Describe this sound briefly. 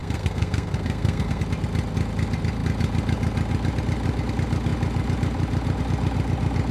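Engine idling sound, steady, with rapid even firing pulses over a low hum.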